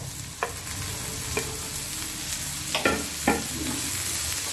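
Chopped vegetables sizzling in butter in a frying pan while a spatula stirs them, with a few short taps and scrapes of the spatula against the pan.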